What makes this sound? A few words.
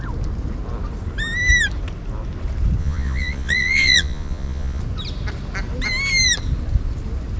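waterfowl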